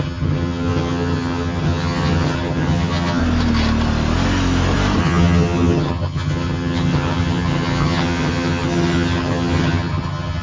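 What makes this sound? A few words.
ATV engine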